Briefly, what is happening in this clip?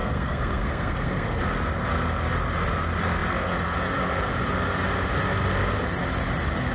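Stock car's race engine running hard at racing speed, heard loud and steady from on board the car.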